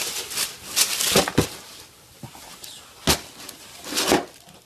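Tissue packing paper rustling and crinkling as a suede loafer is pulled out of its shoebox, then a few sharp knocks on the cardboard box as the shoes are handled and set down on it.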